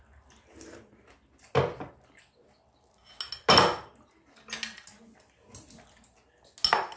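Spoon and dishes clinking at a meal: a few sharp clinks of a metal spoon against ceramic bowls, the loudest about three and a half seconds in and two in quick succession about six and a half seconds in.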